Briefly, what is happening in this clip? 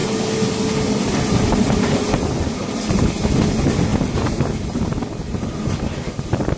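A traditional Lisbon electric tram running along street track, heard from on board.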